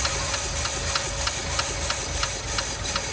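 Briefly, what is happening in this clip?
1985 Chevy C10 truck engine running on fuel poured from a bottle into the carburetor.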